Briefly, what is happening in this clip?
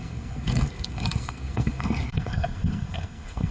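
Chunks of cut muskmelon dropped by hand into a mixer-grinder jar: a faint run of soft, irregular taps and knocks.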